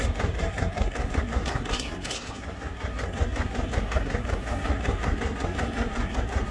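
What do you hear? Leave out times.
Vintage tractor's diesel engine running at idle with an even, rhythmic beat, dipping briefly several times under load, while the rear-mounted reversible plough is raised and swung over with a few sharp metal clanks.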